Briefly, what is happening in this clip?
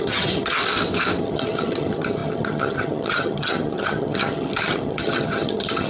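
Light, irregular clicks and taps of a cordless drill being handled while the bit is changed in its chuck.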